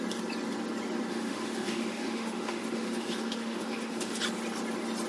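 Knife slicing through an eggplant on a cutting board: light, irregular clicks and taps, over a steady low hum.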